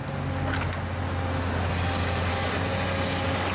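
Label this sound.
excavator engine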